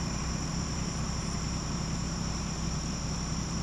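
A steady, high-pitched chorus of insects in the field, with a low steady hum underneath.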